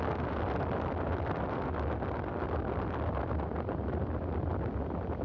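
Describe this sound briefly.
Steady traffic noise from cars, vans and trucks moving along a multi-lane highway, a constant deep rumble with no breaks.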